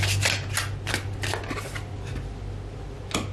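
Tarot cards being shuffled and handled: a quick run of crisp card flicks in the first two seconds, then a single card snap near the end as a card is drawn and laid down.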